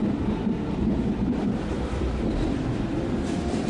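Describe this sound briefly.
Berlin S-Bahn electric train accelerating away from a station, heard from inside the carriage.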